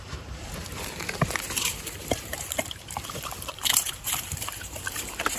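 Footsteps and dog paws on a leaf-covered path: faint, irregular rustling and crunching of dry leaves, a little louder about two-thirds of the way through.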